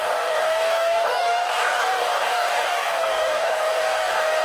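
Inside a moving car's cabin: steady rushing noise with a whine that wavers slightly in pitch.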